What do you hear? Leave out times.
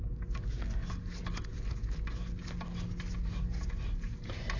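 Scattered light clicks and taps of gloved hands fitting an engine's front timing-belt cover and working its bolts, over a steady low hum.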